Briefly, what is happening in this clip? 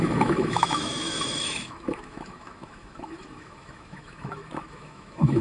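Scuba diver breathing through a regulator underwater.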